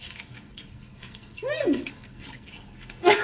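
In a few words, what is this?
woman's voice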